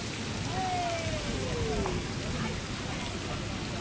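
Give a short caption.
Water from a fountain feature splashing steadily into an ornamental pond, a continuous hiss of falling water, with faint voices around it.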